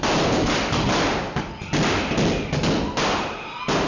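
Firecrackers bursting on the ground in quick succession, a loud, continuous crackle of bangs that dips briefly near the end before starting up again.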